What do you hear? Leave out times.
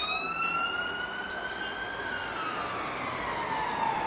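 A siren wailing.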